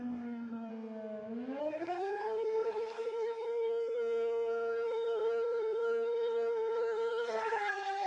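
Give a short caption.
ACA P-15 rotating outdoor warning siren sounding the attack signal.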